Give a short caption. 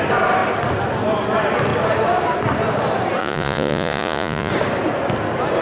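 A basketball being dribbled on a hardwood gym floor, over a steady murmur of voices from spectators and players echoing in the gym.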